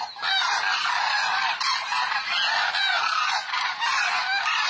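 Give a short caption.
A large flock of demoiselle cranes calling all at once: a dense, unbroken chorus of many overlapping honking calls.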